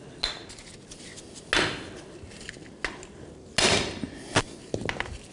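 A hammer knocking on a nut threaded onto a rusted mounting stud, driving the seized stud out of a rear brake backing plate and its bracket. About five or six separate sharp knocks at uneven intervals, the hardest about one and a half and three and a half seconds in.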